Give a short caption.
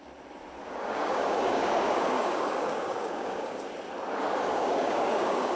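Cars passing on a freeway one after another, each a swelling rush of engine and tyre noise that builds and fades away. About five passes.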